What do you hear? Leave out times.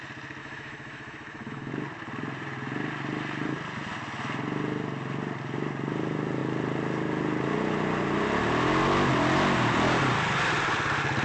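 ATV engine running as the four-wheeler drives through mud toward the listener, its pitch wavering with the throttle.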